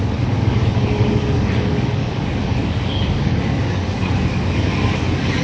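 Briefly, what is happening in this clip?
A Kia Sonet compact SUV's engine running as the car moves slowly across the lot, a steady low rumble.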